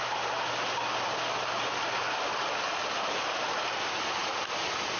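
Automated rotary packaging line running: a steady mechanical noise of machinery and conveyor, with a faint low hum that stops about two seconds in and a single sharp click about four and a half seconds in.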